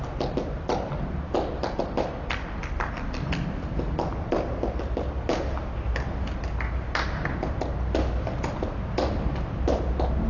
La Motte-Servolex, France - Sous le pont
Sur la piste cyclable qui mène à Chambéry, l'Avenue Verte arrêt pour écouter ce qui se passe sous le pont de l'A41 et tester l'acoustique.
20 February 2014